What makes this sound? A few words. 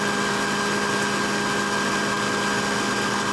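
blender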